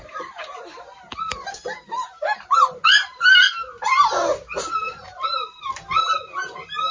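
31-day-old Doberman pinscher puppies whimpering and yipping: a quick, continual run of short high cries, loudest about two and a half to three and a half seconds in.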